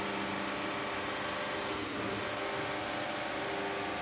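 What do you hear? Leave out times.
CNC turning machine running with a steady hum, while a part is loaded into the chuck by hand.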